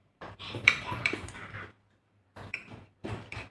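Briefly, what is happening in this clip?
Metal spoons clinking and scraping on porcelain plates and bowls while people eat, a string of short, separate clinks.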